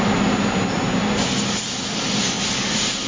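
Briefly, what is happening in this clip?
Gildemeister Twin 42 CNC lathe machining under high-pressure coolant: a steady hum with the hiss of coolant spraying inside the enclosure.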